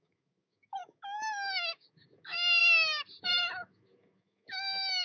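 A toddler crying in a series of short, high-pitched wails, about six in a row, the loudest about two and a half seconds in.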